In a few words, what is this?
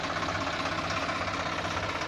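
tractor engine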